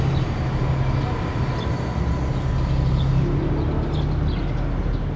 赤崁村, Baisha Township - Small village
In the square, in front of the temple, Faced with the village market
Zoom H2n MS+XY
22 October 2014, 11:37